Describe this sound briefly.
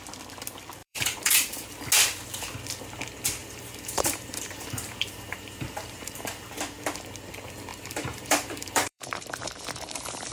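Metal clinks and clanks on a stainless steel pan: scattered sharp knocks.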